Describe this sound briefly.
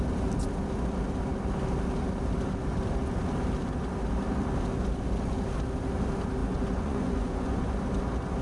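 Opel Blazer's cabin at highway speed, around 100 km/h: steady engine, tyre and wind noise with a constant low hum running underneath.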